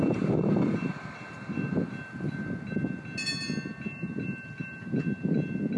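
Siemens-Duewag U2 light-rail train moving through the station, an uneven low rumble, with a brief ringing tone about three and a half seconds in.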